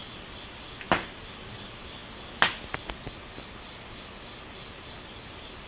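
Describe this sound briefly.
Steady pulsed trilling of a night insect chorus, with several sharp isolated pops and clicks now and then.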